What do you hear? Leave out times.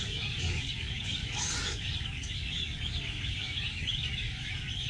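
Many caged red-whiskered bulbuls chirping and singing at once, a dense, unbroken chatter, over a low steady rumble.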